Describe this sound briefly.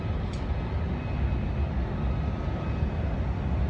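Oceanex container ship's engines and machinery running as it comes in close past the wharf.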